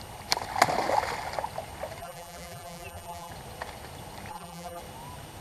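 Carp splashing in shallow water as it is let go, a short burst of splashing starting about half a second in and dying away within a second, followed by a few faint drips and knocks.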